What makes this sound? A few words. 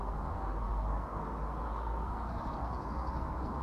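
bird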